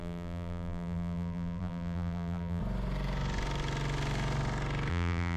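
Small boat's outboard motor running steadily under way, its pitch dropping slightly about halfway through.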